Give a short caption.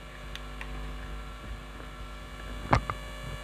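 Steady electrical hum under room tone, broken by a few sharp knocks and clatters.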